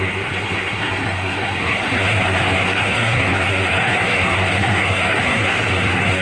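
Corn combine harvester's engine and threshing machinery running steadily, growing louder about one and a half seconds in.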